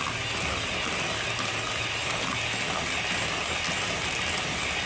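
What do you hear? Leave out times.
Electric hand mixer running at high speed, its beaters whisking batter in a plastic bowl.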